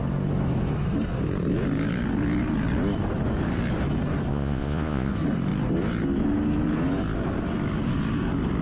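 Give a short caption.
Yamaha motocross bike engine heard from on board, revving up and falling back again and again as the rider works the throttle and gears around a dirt track, under a constant rumble of wind and engine noise.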